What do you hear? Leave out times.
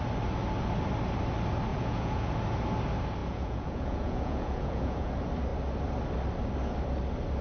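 Cessna 172's piston engine and propeller droning steadily, with a strong even hum on the climb-out.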